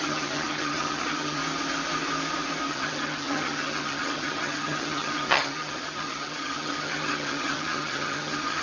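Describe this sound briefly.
Countertop blender running steadily, blending pomegranate arils.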